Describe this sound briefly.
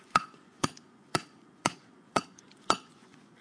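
Schrade SCHF1 fixed-blade knife chopping into a split stick of wood.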